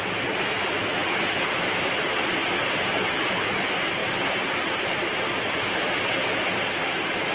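Steady, even rushing background noise, like heavy rain or a fan, with no distinct knocks, tones or voices.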